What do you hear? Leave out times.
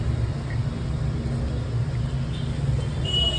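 Steady low rumble of street traffic.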